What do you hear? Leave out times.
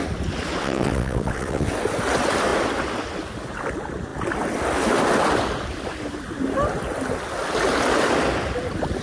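Sea waves washing onto a beach.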